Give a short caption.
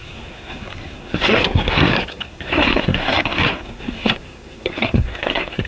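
Carded Hot Wheels die-cast cars in plastic blister packs being flipped through in a cardboard box: irregular clacks and crinkles of plastic bubbles and card backs knocking together.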